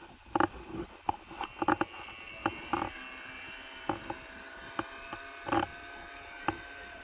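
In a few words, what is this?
wind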